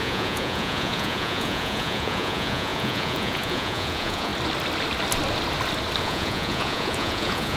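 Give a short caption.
Steady rushing of a flowing forest stream.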